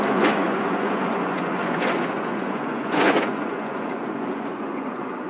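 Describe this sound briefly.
BMW 325i's straight-six engine heard from inside the cabin under hard acceleration.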